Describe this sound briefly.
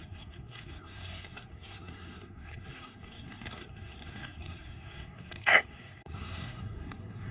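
Knife scraping and cutting through the crisp crust of a large round baked bread.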